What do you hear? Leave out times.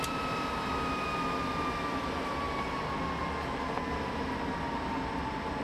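Lenovo x3550 M4 server's cooling fans running hard during boot.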